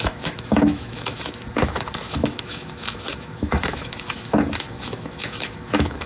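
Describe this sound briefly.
A deck of tarot cards being shuffled by hand.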